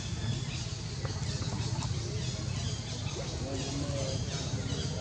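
Outdoor background noise: a steady low rumble, with a few faint short chirping calls in the middle.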